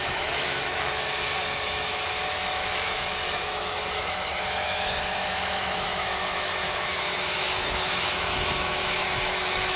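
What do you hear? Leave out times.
Electric 450-size RC helicopter in a Hughes 500 scale body flying: the steady high whine of its motor and drive gears with the whir of the rotor. The pitch wavers and shifts as it manoeuvres.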